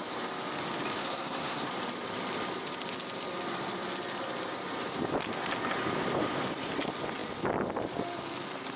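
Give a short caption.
Sandpaper on a sponge sanding block scrubbing back and forth over a car door's painted panel by hand, a steady rasping noise. The sanding is feathering the hard edges of a paint chip down through clear coat, colour coat, primer and sealer to bare metal.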